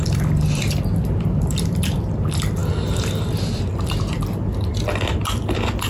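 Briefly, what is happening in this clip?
People eating rice and curry by hand: chewing and mouth sounds, with many small scattered clicks.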